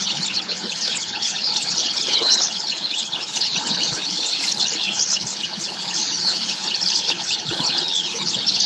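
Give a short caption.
Many small birds chirping and twittering, with faint, scattered crunching and tearing sounds from lions feeding on a warthog carcass.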